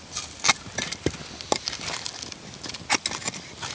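Pieces of split firewood knocked and set into place on a small crackling campfire: a series of irregular sharp knocks and pops.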